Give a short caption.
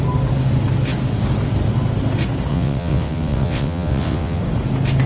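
Supermarket background: a steady low hum with a few faint scattered clicks.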